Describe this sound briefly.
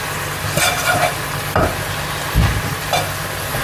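Steady soft sizzle of the frying pan as cooked rice is tipped into it from a metal pot, with a few sharp metal clinks and knocks of the pot against the pan.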